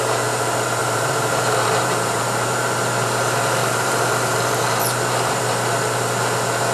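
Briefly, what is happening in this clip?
A steady low hum with a few light metal clicks as a drill is fitted in the milling machine's drill chuck.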